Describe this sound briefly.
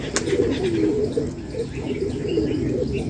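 A flock of fancy pigeons cooing continuously, many low coos overlapping.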